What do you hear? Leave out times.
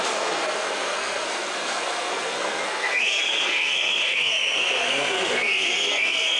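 Repeated shrill whistles, several overlapping, each rising quickly into a held note, in bursts over a steady crowd din in an indoor pool hall.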